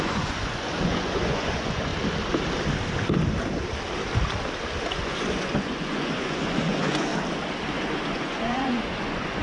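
River water rushing steadily over a shallow limestone rapid, with a few short, sharp knocks, the loudest about a third of the way in.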